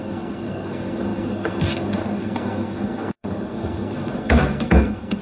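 A low steady hum with a light click about one and a half seconds in, a brief dropout, then two heavy dull knocks about half a second apart near the end, as the breakers in a distribution board are being worked on with a screwdriver.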